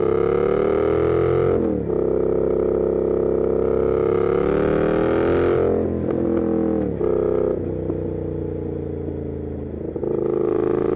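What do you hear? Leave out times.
Triumph Thruxton RS 1200 cc parallel-twin engine through a Weslake exhaust, heard while riding. It winds down on a closed throttle to a quieter overrun.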